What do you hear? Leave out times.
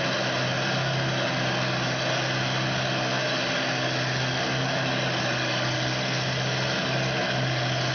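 Antique Allis-Chalmers tractor engine running steadily under load as it pulls a weight-transfer sled down the dirt track.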